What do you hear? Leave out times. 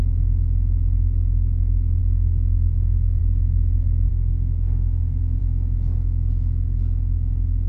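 A steady low rumbling drone with a faint hum over it, and a few faint clicks scattered through it.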